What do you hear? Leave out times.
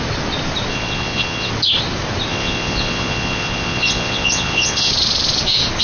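Small birds chirping and trilling on and off in short high bursts over a steady outdoor background hiss.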